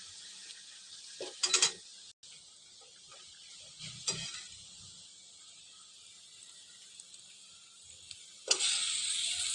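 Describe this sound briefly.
Onions frying quietly in oil in a metal pan, with a few scrapes and clicks of a steel spoon.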